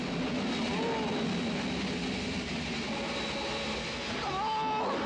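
Compressed air hissing into a U-boat's ballast tanks as the valves are thrown open to blow all tanks, an emergency blow to lift the boat off the bottom. The steady rush starts abruptly and holds.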